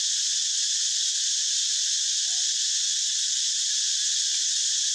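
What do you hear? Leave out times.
Steady, high-pitched chorus of insects that keeps going without a break.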